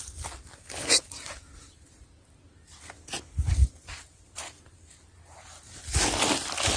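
Irregular rustling, scraping and crunching noises, with a dull thump about three and a half seconds in and a longer spell of rustling near the end.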